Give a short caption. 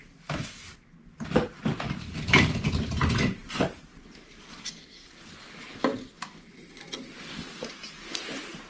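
Pieces of firewood and kindling being laid into a Cubic mini wood stove's small steel firebox, clunking and scraping against the metal. The sounds come in irregular clusters of knocks with short pauses between them.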